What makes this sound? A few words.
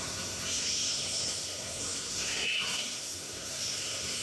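spray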